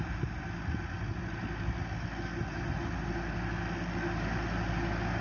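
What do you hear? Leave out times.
MTZ-50 tractor's four-cylinder diesel engine running steadily under load as it drives an RK-185 rotary mower through a lucerne crop.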